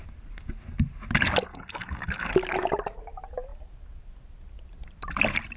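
Water gurgling and splashing, heard from a camera held under the surface, in a long burst about a second in and a shorter one near the end.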